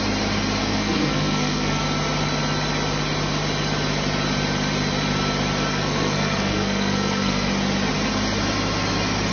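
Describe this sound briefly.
Kubota BX23S sub-compact tractor's three-cylinder diesel running steadily, its note shifting now and then as the front loader is worked.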